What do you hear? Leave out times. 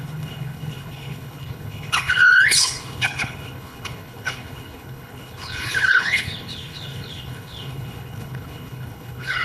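Infant monkey squealing while it is washed by hand.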